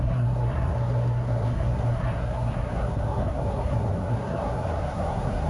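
Mirage volcano attraction erupting in steam and flame, with a deep, steady rumble.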